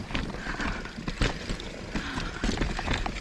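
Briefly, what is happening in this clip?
Mountain bike riding over a rocky, rooty trail: a dense, irregular clatter of knocks and rattles from the tyres, chain and frame, over a steady low rumble.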